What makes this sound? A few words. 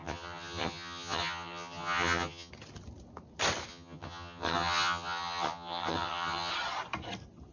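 snow rake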